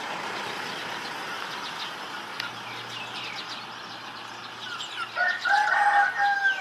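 Small birds chirping over a soft background hiss, then a rooster crows once, a curving call about two seconds long starting a little past the middle. A steady held note, like a flute, begins near the end.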